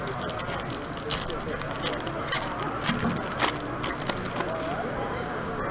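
Foil wrapper of a hockey card pack being handled and torn open, giving many scattered sharp crinkles and crackles. Background voices of a crowded hall run underneath.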